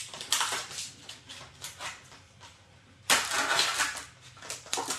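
Plastic packaging crinkling and rustling in several short bursts as the lid is pulled off a foil tray, the loudest burst about halfway through.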